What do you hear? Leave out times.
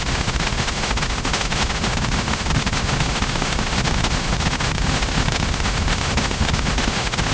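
Loud, constant static noise, a steady hiss across the whole range with nothing else heard over it.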